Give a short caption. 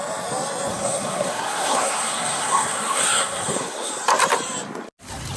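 Electric motor and geared drivetrain of a 1/10-scale RC rock crawler whining as it climbs rocks, the pitch rising and falling with the throttle.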